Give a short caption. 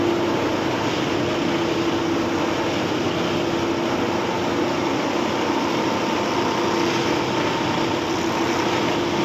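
Plasser Duomatic track tamping machine at work: its engine and hydraulics run loud and steady with a humming tone while the vibrating tamping tines work the stone ballast under the sleepers.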